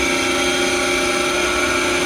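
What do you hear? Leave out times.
Giddings and Lewis PMC-50 CNC horizontal boring mill running with a steady whine of several tones as its Z and W axes travel.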